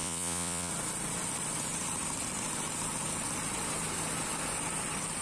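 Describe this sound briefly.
The diesel engine of a homemade motorcycle running steadily on the move, mixed with road and wind noise.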